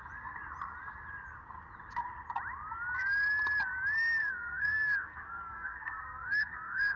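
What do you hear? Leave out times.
Thick-billed green pigeons (punai lenguak) calling: several overlapping wavering whistles that glide up and down in pitch.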